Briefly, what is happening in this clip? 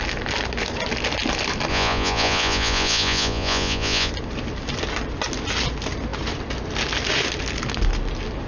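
Plastic wrapping on a book package being crinkled, torn and pulled off by hand, in irregular rustling bursts, with a few low thumps of handling on the table.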